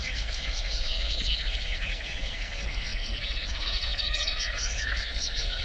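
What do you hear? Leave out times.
A dawn chorus of many songbirds singing together over a wet meadow.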